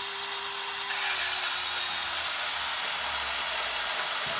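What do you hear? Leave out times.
DeWalt DCS371 20-volt cordless band saw running and cutting through quarter-inch steel angle iron, a steady high whine with metal grinding.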